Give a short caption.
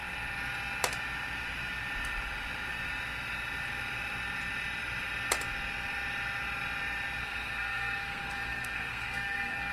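Miniscribe 2012 MFM hard drive in an IBM 5150 spinning with a steady whine of several tones at once over a low hum, the sound of its noisy spindle bearings.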